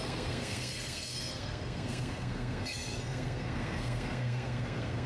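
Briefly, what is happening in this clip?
CSX intermodal freight train's double-stack cars rolling past close by: a steady, loud clatter and roar of steel wheels on rail.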